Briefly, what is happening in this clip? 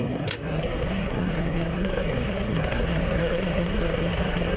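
Snow plough's engine idling steadily, heard from inside its cab.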